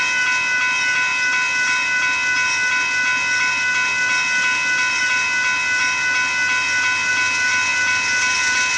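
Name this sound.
crossing bell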